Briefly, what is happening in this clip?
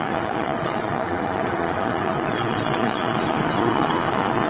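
Steady outdoor background ambience.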